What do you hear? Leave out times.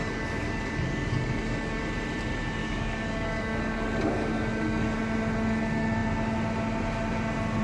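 Hydraulic power unit of a waste paper baler running.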